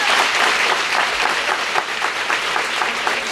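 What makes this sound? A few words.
applause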